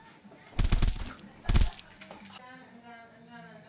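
Two bursts of gunfire: a quick volley about a second in and a shorter burst just before the halfway mark. A faint drawn-out voice follows in the second half.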